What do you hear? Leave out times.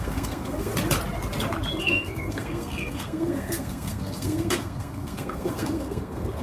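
Tippler pigeons cooing over and over, with occasional wing flaps and small clicks.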